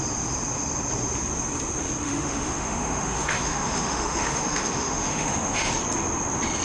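Night insects chirring in one steady, high-pitched drone, with a few faint clicks scattered through it.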